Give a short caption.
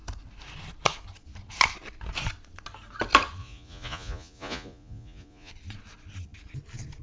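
Cardboard and paper packaging of an Apple MagSafe charger being opened and handled: paper tearing, scratchy rustling and sharp clicks as the box is unsealed, the tray is slid out and the charger's paper wrap is pulled away.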